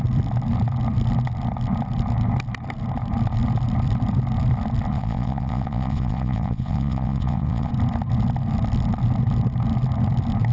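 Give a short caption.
Steady, loud rumble of wind buffeting a bike-mounted GoPro's microphone at racing speed, mixed with tyre and road noise.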